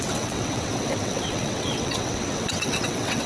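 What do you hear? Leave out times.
Insects chirring steadily in the background, with a few short rustles and several sharp small clicks as a steel hand coffee grinder is handled.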